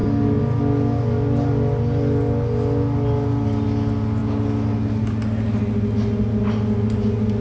Leigthon, Valparaíso, Chile - distant ship horns
distant ship horns
Región de Valparaíso, Chile